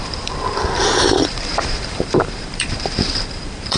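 A person sipping coffee from a mug: a soft slurp about a second in, then a few faint clicks of swallowing and lip sounds.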